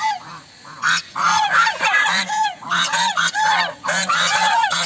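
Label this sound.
goose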